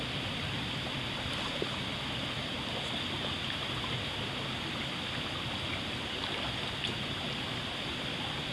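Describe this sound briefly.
Shallow stream flowing with a steady, even rush of water, broken by a few faint ticks.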